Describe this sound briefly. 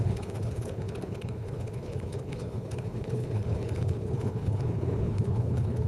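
Steady road noise inside a car driving on a wet highway: a low hum with tyres hissing on the rain-soaked pavement.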